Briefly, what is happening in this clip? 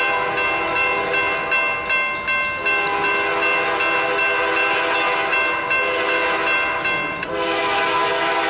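Freight locomotive's multi-chime air horn sounding long blasts with short breaks for a grade crossing.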